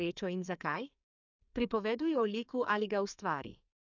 Speech > Solo speech
5. VESELJE - Ustvarjalno izražanje
women, speech, questions, emotions, cards, happiness. The sounds were created using the WooTechy VoxDo app, where we converted the text with questions into an audio recording.
questions, happiness, women, emotions, cards, speech